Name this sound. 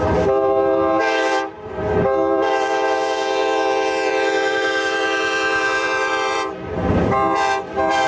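train horn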